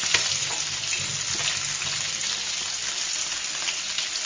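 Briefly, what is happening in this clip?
Cabbage and potato pakodas deep-frying in hot oil in an iron kadhai: a steady, high sizzle.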